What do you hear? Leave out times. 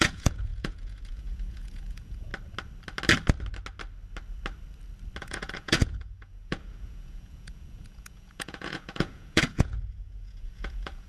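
Fireworks display.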